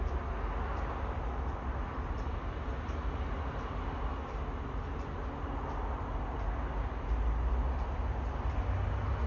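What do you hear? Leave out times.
Strong wind buffeting the microphone in gusts, a low rumble that swells and eases, over a steady hum of distant city traffic.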